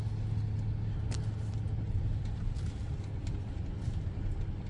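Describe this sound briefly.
Steady low rumble inside the cab of a 2024 GMC Duramax diesel pickup cruising slowly on a wet road, from engine and tyre noise, with a few faint ticks.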